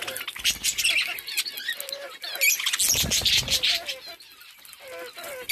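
Budgerigars chattering with short warbling chirps while feeding on fresh greens, mixed with many sharp clicks. A louder rustling burst comes about two and a half seconds in.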